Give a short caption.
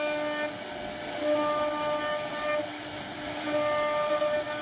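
CNC wood router running, its spindle holding a steady whine while the bit cuts grooves into a wooden door panel.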